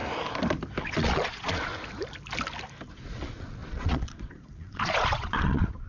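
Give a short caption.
Hooked largemouth bass splashing and thrashing at the water's surface beside a plastic kayak, with irregular knocks and bumps of gear against the hull as it is fought in.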